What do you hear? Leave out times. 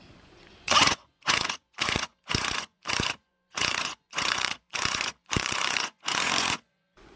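Power drill driving the screw of a clamp-on tyre bead breaker in repeated short bursts with pauses between them, running the clamp down to push the tyre's bead off the rim.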